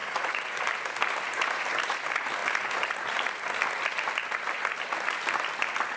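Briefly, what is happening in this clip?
Theatre audience applauding: dense, steady clapping from many hands.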